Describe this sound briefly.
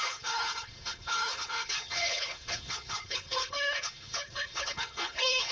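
A tour bus's basuri telolet multi-tone air horn plays a fast tune of stepped notes without a break, over the low rumble of the bus.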